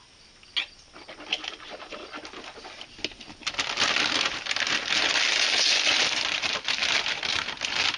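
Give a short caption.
Lay's Kettle Cooked potato chip bag crinkling as it is handled and pulled open.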